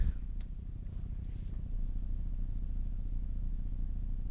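A short breathy sniff right at the start, over a steady low rumble with a rapid flutter.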